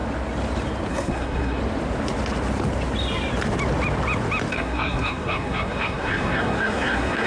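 Sea eagle calling: a rapid series of about a dozen short, arched, pitched notes, about three a second, starting about halfway through. Before it, only faint ambient noise with a few scattered clicks.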